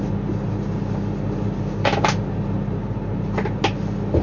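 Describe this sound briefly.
Shawarma-counter kitchen work: knocks and clatter of containers and utensils over a steady appliance hum.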